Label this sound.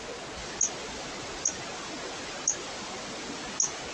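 northern cardinal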